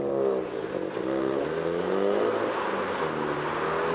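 An engine drone whose pitch sags and rises several times, over a hiss of escaping steam from the LNER A4 steam locomotive that grows louder near the end.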